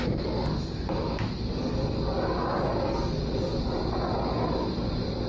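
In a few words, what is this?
cooking sounds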